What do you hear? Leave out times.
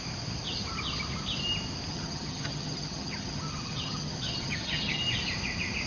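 Outdoor ambience: a steady high insect drone, with short high-pitched bird chirps coming in quick runs throughout.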